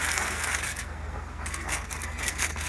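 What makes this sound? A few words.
tin foil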